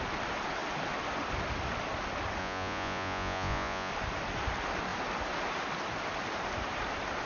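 Broad river rapids rushing steadily: a continuous, even noise of white water.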